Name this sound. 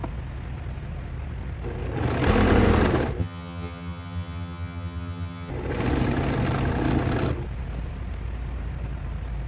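sewing machine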